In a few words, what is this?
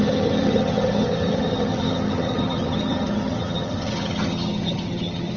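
tractor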